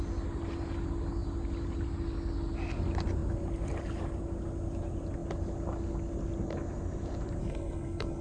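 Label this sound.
engine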